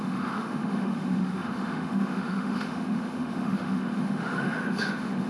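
Steady low hum, with two faint clicks of small Lego pieces being handled, about two and a half and four and a half seconds in.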